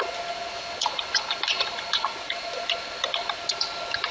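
Computer keyboard keys being typed, about twenty faint, irregular keystrokes with short pauses between small runs, as a password is entered.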